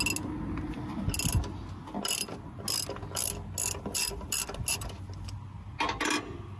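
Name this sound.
ratchet wrench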